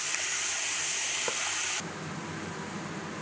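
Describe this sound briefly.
Small whole fish deep-frying in a wok of hot oil, a loud, steady sizzle.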